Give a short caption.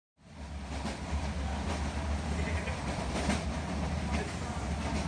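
Moving passenger train heard from inside the coach: a steady low rumble with irregular clickety-clack of the wheels over rail joints.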